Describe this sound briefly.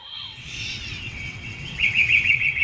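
Birds chirping.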